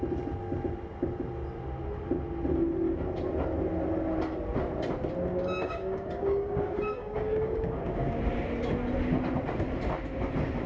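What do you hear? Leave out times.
Kintetsu 1021 series train running, heard from inside the car.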